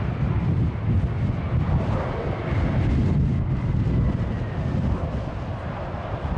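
Boeing 747-400's jet engines passing close by on final approach: a loud, rough low rumble with a faint high whine that drops slightly in pitch.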